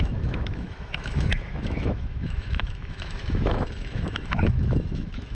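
Mountain bike rolling on a descent: wind rushing over the microphone and tyre rumble, with frequent sharp clicks and rattles from the bike.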